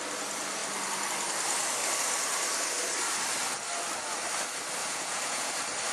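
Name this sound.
car engine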